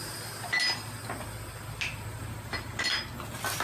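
A few sharp metallic clinks, about a second apart, some with a brief ring, against a faint steady background.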